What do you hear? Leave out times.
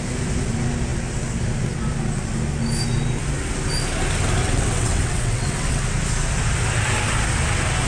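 Road traffic noise: a steady low rumble.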